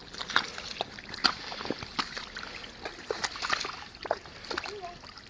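Rubber boots wading through shallow water over mud: a run of irregular wet splashes and sloshes, one with each step.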